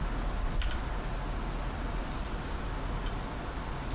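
Computer keyboard keys and mouse buttons clicking: a few sharp clicks, some in quick pairs, about one, two and four seconds in, over a low steady hum.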